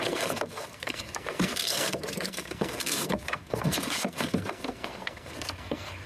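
Knocks, clicks and rubbing of an Orlan-10 drone's wing panels being unclipped, lifted out of their transport case and fitted to the fuselage. The handling is busiest for the first five seconds or so and thins out near the end.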